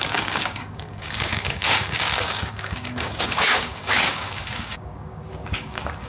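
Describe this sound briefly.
Plastic packaging crinkling and rustling as it is handled: a clear plastic sleeve and a plastic shopping bag.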